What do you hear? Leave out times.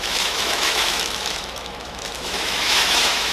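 Clear plastic wrapping crinkling and rustling in several bursts as it is pulled off a tall arched mirror.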